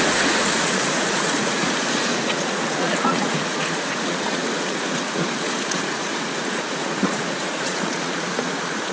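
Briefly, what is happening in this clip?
River rapid rushing steadily around a whitewater kayak, with water splashing over the bow and a few sharper splashes from paddle strokes.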